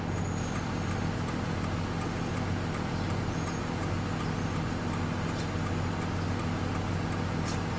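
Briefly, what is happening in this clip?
Car engine and road noise heard from inside the cabin while driving: a steady low hum under an even rumble.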